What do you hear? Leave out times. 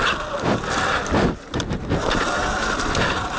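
Sur Ron Light Bee X electric dirt bike ridden fast over a dirt trail: the motor and drive whine rises and falls with the throttle over knobby-tyre and rough-ground noise, with scattered knocks from bumps. The battery is running low and the bike has lost torque.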